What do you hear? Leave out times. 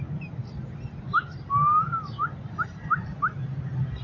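A run of short whistled notes, each rising quickly in pitch.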